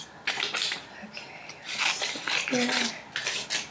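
Scissors cutting construction paper: several short, irregular snips as paper pieces are trimmed down to size.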